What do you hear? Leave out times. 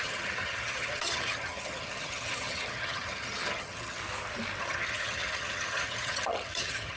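Rice noodles with vegetables and chicken sizzling in a hot black pan as they are stirred and tossed with a metal fork. A few sharp clinks of the fork against the pan stand out.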